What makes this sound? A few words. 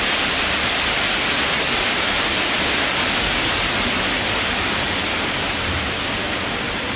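wind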